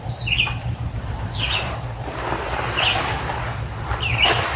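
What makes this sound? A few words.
bird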